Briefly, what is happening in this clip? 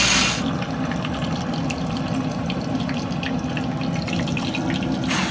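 Belt grinder running with a coarse 36-grit belt as steel is ground on it, a steady grinding noise with a high whine.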